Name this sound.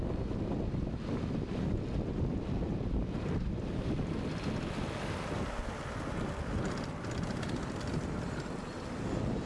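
wind noise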